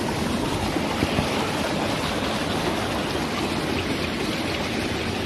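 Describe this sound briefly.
Small mountain stream flowing, a steady rushing of water.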